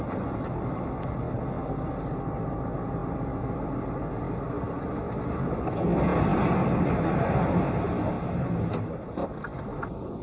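Road and engine noise from a moving vehicle, heard through a dashcam. It gets louder for about three seconds around the middle, then eases off.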